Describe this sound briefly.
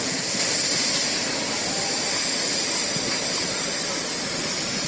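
Steam locomotive giving off a steady hiss of steam, slowly fading as the train draws away.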